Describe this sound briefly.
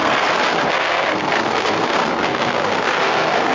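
Airflow rushing over the onboard camera's microphone on a gliding radio-controlled Duo Discus sailplane: a loud, steady rush of wind noise with no motor tone.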